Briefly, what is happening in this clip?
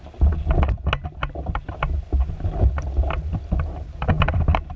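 Wind buffeting the camera microphone as a low, uneven rumble, with small waves slapping irregularly against the hull of a plastic fishing kayak.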